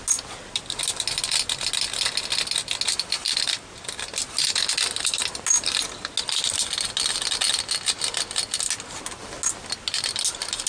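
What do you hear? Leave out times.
Irregular small clicks, scrapes and rattles as a screwdriver turns screws out of the plastic underside of a vintage Kenner M.A.S.K. Thunderhawk toy car and the plastic body is handled and pulled apart.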